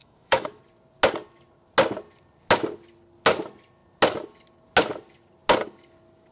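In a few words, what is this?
hammer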